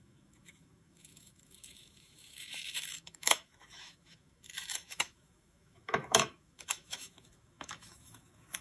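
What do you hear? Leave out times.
Stickers being peeled from a sticker sheet and paper planner pages handled: scattered sharp clicks and crinkles.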